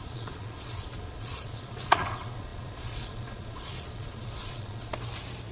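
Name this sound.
broom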